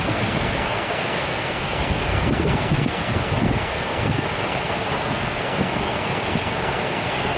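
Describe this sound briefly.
Shallow stream babbling steadily over a riffle, with a few brief low rumbles of wind on the microphone.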